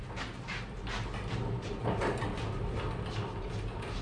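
Wheel dollies under a 1980 Chevrolet C10 pickup rolling across a concrete floor as the truck is pushed around by hand: a steady low rolling noise with frequent clicks and rattles.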